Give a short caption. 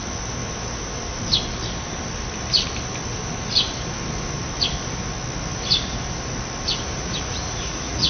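Small wild birds chirping.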